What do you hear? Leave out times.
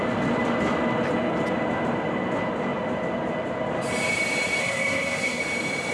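ICE 1 (class 401) power car moving slowly, its GTO-thyristor traction converter and asynchronous motors giving several steady whining tones over rolling wheel-and-rail noise.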